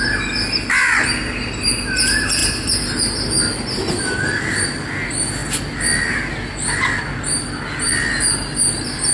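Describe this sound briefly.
House crows cawing.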